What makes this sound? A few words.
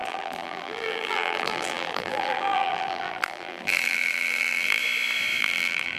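scoreboard buzzer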